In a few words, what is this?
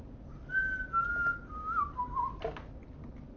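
whistling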